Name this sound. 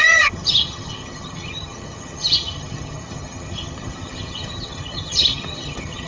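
peacock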